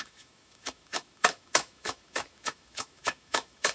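Tarot deck being shuffled overhand by hand, each small packet of cards dropping onto the deck with a short click, about three a second, starting about a second in.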